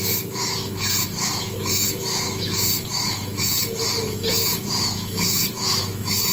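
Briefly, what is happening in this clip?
Ten-day-old pug puppies nursing.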